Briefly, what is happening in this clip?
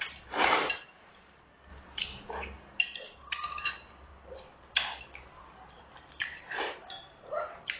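A person slurping instant noodles loudly off chopsticks, a series of separate sucking slurps, with light clicks of chopsticks against the bowl.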